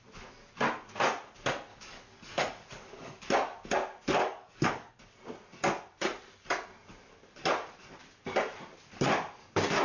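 A long-handled hoe pushed and pulled through sand-and-cement mud in a plastic mud tub: gritty scraping strokes that knock against the tub, about two a second at an uneven pace.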